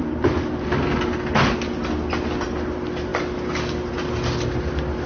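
Shop room tone: a steady hum with a few handling clicks and knocks, the loudest a single sharp knock just under one and a half seconds in.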